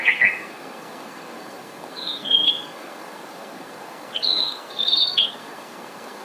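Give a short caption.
Songbirds singing.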